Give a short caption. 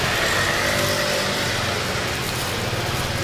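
Steady rumble of street traffic that swells and fades as vehicles pass, with light clinks of ceramic bowls and utensils.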